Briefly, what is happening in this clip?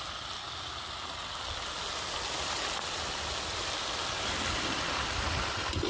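Chicken pieces sizzling in hot oil and spice paste in a large metal wok, a steady hiss.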